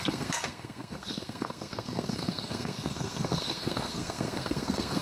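Hooves of a herd of Shetland ponies walking and jostling on packed dirt: a quick, irregular patter of many hoofbeats.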